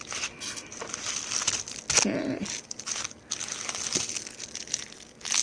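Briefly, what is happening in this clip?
Packaging crinkling and rustling in irregular bursts as items are unpacked from a box by hand.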